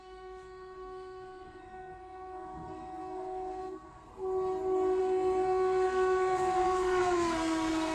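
Electric locomotive's air horn sounding a long, steady blast as an express train approaches and runs through the station. After a short break about three and a half seconds in it is much louder, and near the end it drops in pitch as the locomotive passes. The rushing of the coaches rises beneath it.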